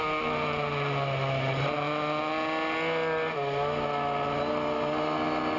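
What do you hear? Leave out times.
Minimoto's small two-stroke engine running hard on track: its pitch drops several times as the throttle closes for corners and climbs again on acceleration, with long stretches held at high revs.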